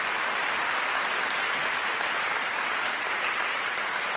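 Audience applauding, a steady, dense patter of many hands clapping.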